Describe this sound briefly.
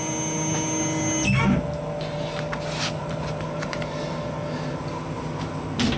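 Tormach PCNC 1100 CNC mill's axis drive whining steadily as the head is lowered.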